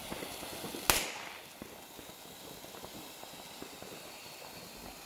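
Ground fountain fireworks spraying sparks, with a steady hiss and dense crackle. One sharp bang comes about a second in and another right at the end.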